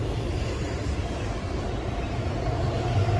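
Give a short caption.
Double-stack intermodal well cars of a long freight train rolling past at speed: a steady rumble and rattle of steel wheels on rail.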